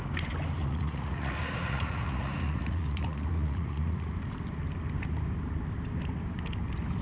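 Steady low rumble of wind buffeting the GoPro's microphone, with a few light clicks.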